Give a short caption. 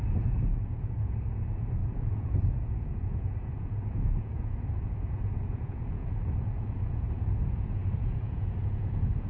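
Steady low rumble of a car driving through a road tunnel, heard from inside the cabin: tyre and engine noise.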